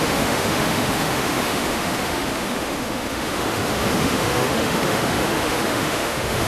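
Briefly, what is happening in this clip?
Sea surf washing through shallow water.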